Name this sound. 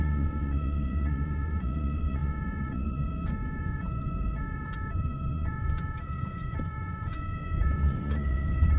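siren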